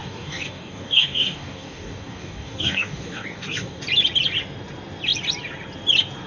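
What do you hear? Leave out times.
Caged budgerigars chirping.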